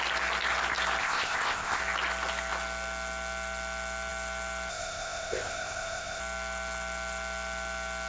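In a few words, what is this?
applause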